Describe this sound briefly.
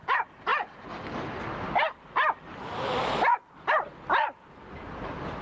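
Petit brabançon barking repeatedly at a cat: dozens of short, sharp barks in uneven runs, some in quick pairs and threes.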